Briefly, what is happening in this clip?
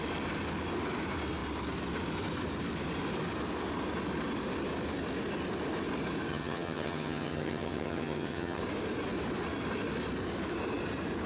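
CSX mixed freight train's tank cars and covered hopper cars rolling past, a loud, steady rumble of steel wheels on the rails.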